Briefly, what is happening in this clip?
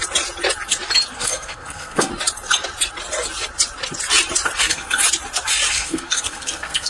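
Close-up eating sounds: chewing and mouth noises, with wooden chopsticks clicking and scraping against a ceramic rice bowl in irregular small taps.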